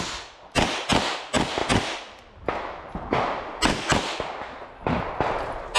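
Semi-automatic pistol fired rapidly through a USPSA stage: about a dozen sharp shots, mostly in quick pairs a fraction of a second apart, each with a short echoing tail.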